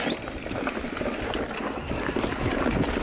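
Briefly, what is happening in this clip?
Wind buffeting the microphone during a bicycle ride, a continuous low rumble broken by short knocks and rattles.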